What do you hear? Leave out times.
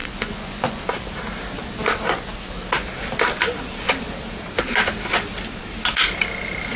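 Irregular sharp metal clicks and taps as a Mossberg 500 shotgun's trigger group is worked into the receiver during reassembly, with a few louder clicks scattered through.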